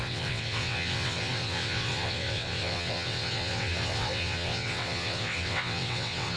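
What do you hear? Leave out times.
Aquarium air line bubbling and trickling steadily in a goldfish tank, over a low steady hum.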